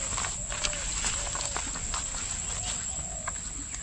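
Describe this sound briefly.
Footsteps on a wet, muddy path through a rice paddy, with rice leaves brushing against the walker.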